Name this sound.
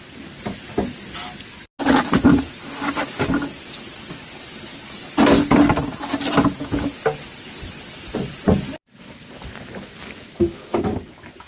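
saw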